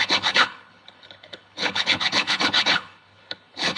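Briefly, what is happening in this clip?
Metal file crowning an acoustic guitar's metal fret, scraping quickly back and forth through a steel fret protector.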